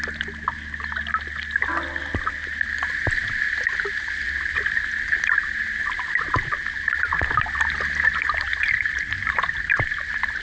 lake Kertuoja, Lithuania, underwater
hydrophone...the las recording of one of JrF hydrophones - it broke during the session